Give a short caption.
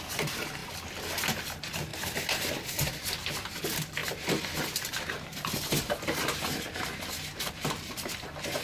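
Irish Wolfhound puppies eating together from a metal bowl: irregular chewing and mouthing of food, with frequent small clicks and knocks against the bowl.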